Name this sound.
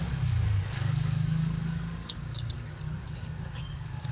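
traffic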